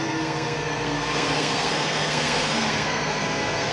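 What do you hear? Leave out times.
JNLINK LXM0609 CNC router running a cut: the spindle motor and machine give a steady mechanical hum with a few steady tones.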